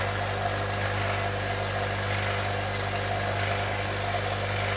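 Electric refrigeration vacuum pump running steadily with a constant deep hum, left running so its oil gets hot before an oil change.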